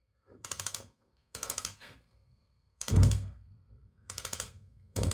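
Five short bursts of rapid metallic clicking, about a second apart, at a gas stovetop; the third begins with a dull thud.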